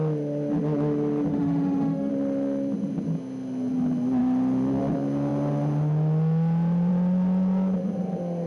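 Ferrari race car engine pulling hard at high revs, its pitch climbing slowly and then dropping at each upshift, several times over, with a brief dip in loudness about three and a half seconds in.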